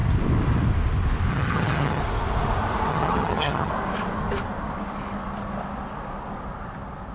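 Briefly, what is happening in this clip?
Wind rumbling on the microphone of a bicycle-mounted camera while riding, easing off gradually.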